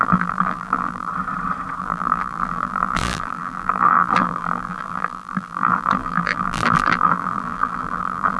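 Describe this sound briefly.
Mountain bike ridden over a muddy, rutted dirt track: a steady muffled rolling and rushing noise.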